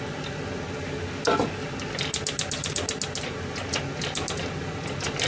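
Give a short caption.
Gas stove burner being lit.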